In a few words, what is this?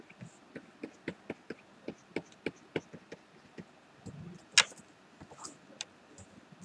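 clicks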